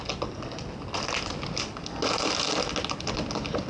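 Fleece blanket and bedding rustling as someone shifts and settles under the covers, in scattered bursts, the loudest about two and a half seconds in.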